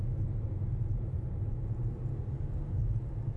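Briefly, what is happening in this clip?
Steady low rumble of a car driving on an open road, heard from inside the cabin: engine and tyre noise at an even speed.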